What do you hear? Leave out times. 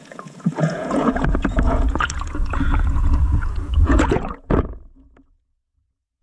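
Underwater noise at a speargun-mounted camera: water rushing and sloshing around the housing, with frequent clicks and knocks and swells of low rumble.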